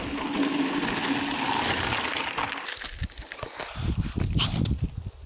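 Mountain bike rolling down a gravel trail, its tyres crunching and the frame rattling over stones, with a steady hum as it coasts. About two and a half seconds in this gives way to quieter, irregular footsteps on a dirt track.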